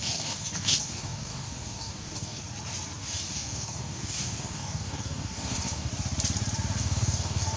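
A motor vehicle's engine running with a rapid low throb, growing louder from about five and a half seconds in.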